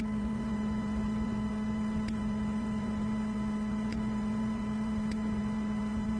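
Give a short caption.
Steady electrical hum.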